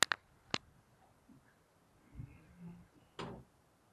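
Three sharp clicks in the first second, then a few faint, soft knocks and a short bump near the end: small handling sounds.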